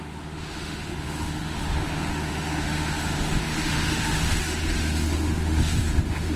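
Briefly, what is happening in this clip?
Diesel engine of a Kubota mini excavator running steadily while it works an aquatic vegetation rake through an irrigation canal, with wind buffeting the microphone.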